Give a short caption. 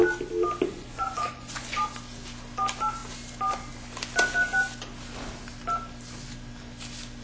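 Telephone on speaker placing a call.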